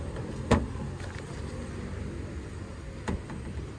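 Driver's door of a Honda HR-V being opened: a sharp latch click about a second in and a second, softer click near the end as the door swings open, over a steady low rumble.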